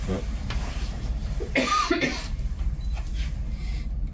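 Houseboat's motor running with a steady low hum while manoeuvring slowly, and a person coughs briefly about two seconds in.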